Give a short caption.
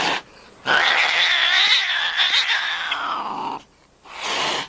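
White Scottish Fold cat making an angry warning display.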